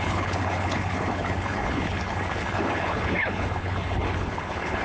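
Small waves lapping at the shore and dogs splashing as they wade through the shallows, over a steady low hum. One short high squeak falls in pitch about three and a half seconds in.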